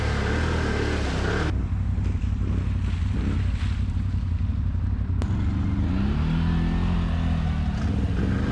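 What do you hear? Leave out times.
ATV engine running steadily as the quad is ridden, heard from the rider's seat, its note shifting with the throttle.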